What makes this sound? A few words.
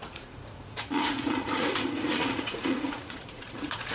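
snack packet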